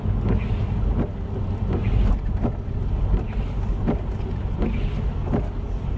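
Car interior noise while driving on a wet road: a steady low engine and road rumble with tyre hiss, and light knocks about every three-quarters of a second.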